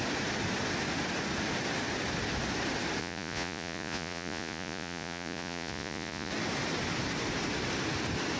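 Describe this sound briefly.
Bucias waterfall rushing.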